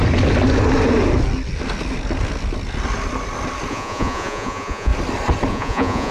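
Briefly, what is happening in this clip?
Mountain bike rolling over rough dirt trail, recorded on a GoPro riding with it: a loud, continuous rumble from the tyres and frame, with frequent sharp knocks and rattles over bumps.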